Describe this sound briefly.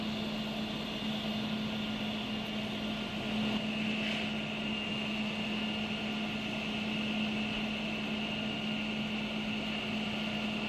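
Heavy diesel truck engine, a Cummins ISL9, running steadily with a constant low hum.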